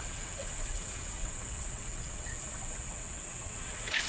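A steady high-pitched insect drone, with one brief loud sharp sound about four seconds in.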